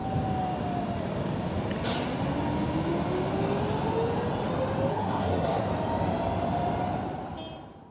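Low-floor tram pulling away, its traction drive giving a whine that rises steadily in pitch as it accelerates, over steady road-traffic rumble. The sound fades out about seven and a half seconds in.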